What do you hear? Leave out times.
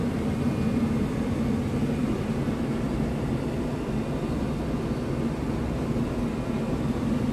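Scania R truck's diesel engine idling steadily, a low even hum heard from inside the cab.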